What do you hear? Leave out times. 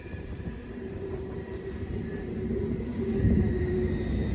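Norfolk Southern freight train's cars rolling past over a low rumble, with steel wheels squealing against the rail in long high tones.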